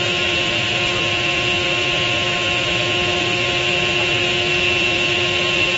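Woodshop machinery running steadily, a constant hum with a high whine over it. No wood is being cut.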